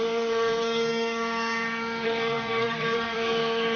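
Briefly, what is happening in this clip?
Homemade CNC carving machine at work on wax: its small spindle motor and centrifugal blower fan give a steady, pitched machine whine.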